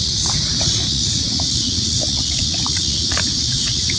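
A steady chorus of insects, with faint, scattered short clicks of a German Shepherd chewing a frozen raw chicken foot.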